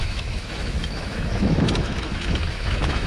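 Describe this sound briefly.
Mountain bike running down a rough trail: wind buffets the microphone in a steady low rumble, with the bike rattling and thudding over bumps.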